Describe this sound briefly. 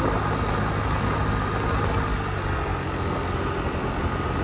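A car driving, with steady engine and road noise.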